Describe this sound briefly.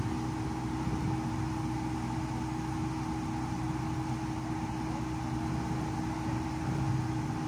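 Komatsu PC70-8 excavator's diesel engine running steadily at an even pitch while its arm and bucket are worked.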